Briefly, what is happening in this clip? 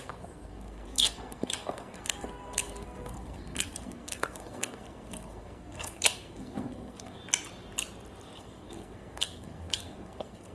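Close-miked chewing and biting of fried fish eaten by hand.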